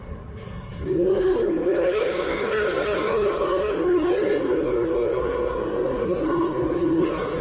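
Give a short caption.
A distant train runs with a low rumble.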